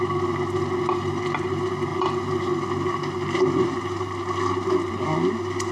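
A spatula stirring shrimp, squid and sliced bell pepper in a frying pan, with a few sharp clicks of the spatula against the pan in the first half, over a steady hum.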